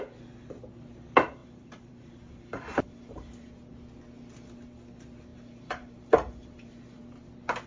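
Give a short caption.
Kitchen clatter.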